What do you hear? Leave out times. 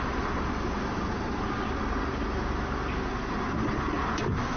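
Car running, heard from inside the cabin.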